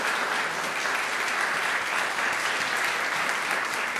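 Audience applause, steady clapping that holds at an even level throughout.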